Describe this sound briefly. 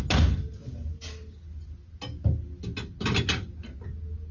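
Clothes hangers clacking against a metal display rail as garments are handled and rearranged.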